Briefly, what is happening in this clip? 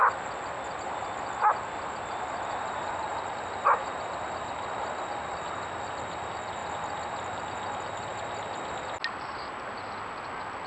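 Trail-camera audio.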